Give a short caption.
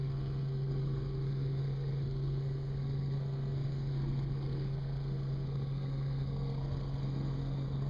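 Piston-engine helicopter's engine and rotors heard from inside the cabin during lift-off and climb: a loud, steady drone with a strong low hum that never lets up.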